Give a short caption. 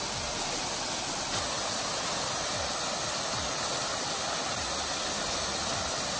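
Water falling from a fountain and splashing into a swimming pool, a steady rushing noise.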